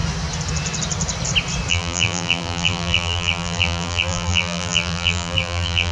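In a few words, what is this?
bird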